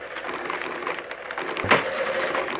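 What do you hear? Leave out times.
A stretch of clattering and rustling.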